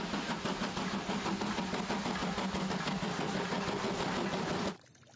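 Japanese JNR Class C11 steam tank locomotive (No. C11 325) running along the line, a steady mechanical sound with a constant low hum and a fast, regular beat. It cuts off suddenly about five seconds in.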